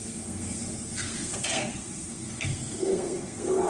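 A few light knocks and clicks as clear TPU sheet is handled and laid on the table of a high-frequency welding machine, over a steady low background hum.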